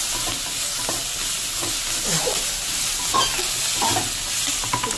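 Chopped onions, tomato and green chillies sizzling in oil in a black non-stick kadai while a wooden spatula stirs and scrapes them, with scattered knocks of the spatula against the pan. A short wavering pitched call is heard near the end.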